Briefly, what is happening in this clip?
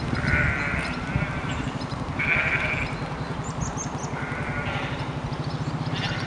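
Sheep bleating in a field.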